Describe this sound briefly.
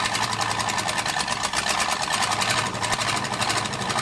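Ford 351 V8 of a 1978 F-150 running loud and rough after a first start, revving a little unevenly.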